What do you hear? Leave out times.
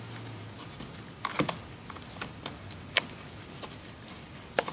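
A puppy gnawing a hard chew stick: irregular sharp clicks and crunches of teeth on the chew.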